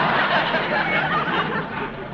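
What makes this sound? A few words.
audience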